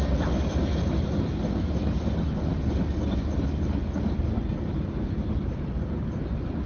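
Articulated electric street tram running along its rails, a steady rumble that slowly fades as it pulls away.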